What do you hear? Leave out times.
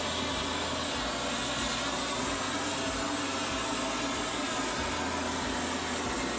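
Propane torch fed from a gas cylinder, burning with a steady rushing noise as its flame singes the hair off a hanging goat carcass.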